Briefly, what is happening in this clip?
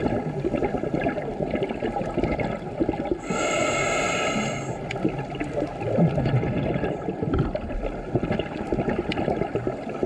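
A scuba diver breathing through a regulator underwater.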